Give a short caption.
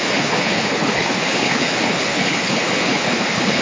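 Steady, loud machinery noise from a poultry processing line: an even rushing din with no distinct rhythm or tone, unchanging throughout.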